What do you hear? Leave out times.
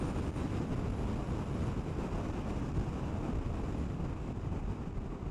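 Honda VFR800 Interceptor's V4 engine running at speed under heavy wind rush on the microphone, with a steady engine note through most of the stretch.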